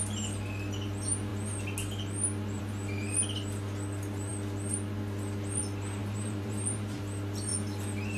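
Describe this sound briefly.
Finch nestlings begging with rapid, high-pitched cheeps while an adult feeds them, with a few lower calls scattered through, over a steady electrical hum.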